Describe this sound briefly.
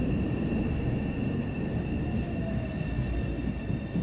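MBTA Orange Line subway train rumbling at the platform with a steady high wheel squeal.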